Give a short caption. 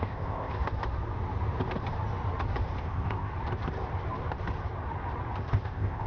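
Miniature railway coach running along the track: a steady rolling rumble broken by many sharp, irregular clicks of the wheels over the rail joints.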